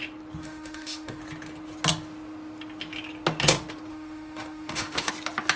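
Scattered light knocks and clicks of kitchen items being handled, the loudest about three and a half seconds in, with a run of small ticks near the end, over a steady low hum.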